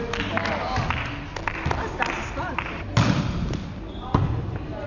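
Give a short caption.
A volleyball rally in a large gym: sharp knocks of the ball being struck and landing on the hardwood court, coming irregularly throughout, with players' shouts and calls in between.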